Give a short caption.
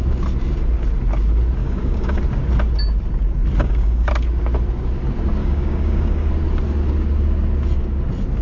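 Off-road vehicle driving slowly over a rough dirt trail: a steady low engine and drivetrain rumble with scattered knocks and rattles as it bumps over ruts.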